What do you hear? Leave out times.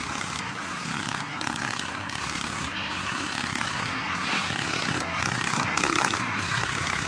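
Colorado & Southern 2-6-0 steam locomotive No. 9 hauling its train at a distance: a steady rumble and rush with a faint low hum and no distinct exhaust beat.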